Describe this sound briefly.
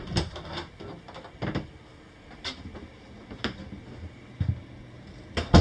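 Footsteps and knocks on the hollow floor of a fifth-wheel trailer as someone walks through it.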